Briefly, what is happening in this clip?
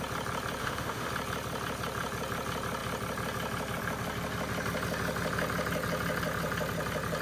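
A turbocharged Mercedes OM603 inline-six diesel engine, standing bare on the shop floor, is started on the test stand.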